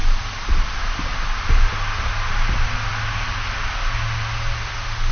Ave. (Pioneer Building), Seattle, WA, USA - Between Stories (Underground Tour 5)
Amidst old elevator parts, within the lower level of the Pioneer Building. Footsteps, eventually skateboard, heard from ceiling/sidewalk above. "Bill Speidel's Underground Tour" with tour guide Patti A. Stereo mic (Audio-Technica, AT-822), recorded via Sony MD (MZ-NF810).
12 November 2014